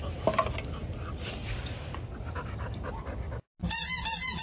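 A dog panting with noisy breathing. After a brief cut to silence near the end, a pit bull-type dog gives a rapid run of high-pitched whines, about six a second.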